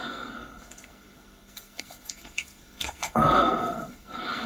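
Antique revolver's action being worked by hand: a few faint metallic clicks, a short stretch of handling noise about three and a half seconds in, and a sharper click near the end as the hammer is cocked and let down.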